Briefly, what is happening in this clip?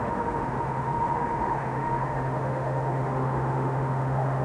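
Distant road traffic: a steady rumble with a low engine hum, and a faint tone that slowly falls in pitch as a vehicle passes.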